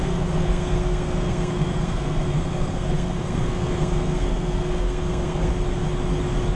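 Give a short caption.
Running HVAC equipment: a loud, steady mechanical hum with one constant tone over it, unchanging while a thermocouple reading settles.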